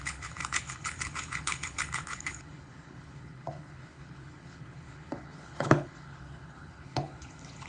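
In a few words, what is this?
pepper mill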